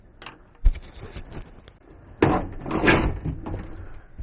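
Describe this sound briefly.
Work-handling noises on a countertop: scattered knocks and clatter of hand tools being picked up and set down, and a metal-framed stove top being laid into the counter cutout.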